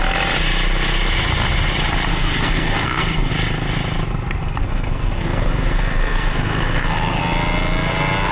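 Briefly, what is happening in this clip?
Dirt bike engines running at speed, close by, one of them a Yamaha.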